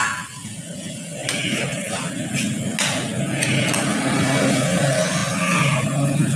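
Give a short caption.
Stainless steel idli plate and spoon clattering.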